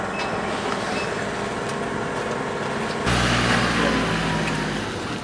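Street traffic noise. From about halfway it gets suddenly louder, with a deep motor-vehicle engine rumble that fades away toward the end.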